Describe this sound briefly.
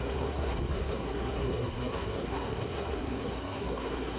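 WEN 4x6 horizontal metal bandsaw running steadily and slowly cutting through metal stock clamped in its vise, a constant motor and blade hum.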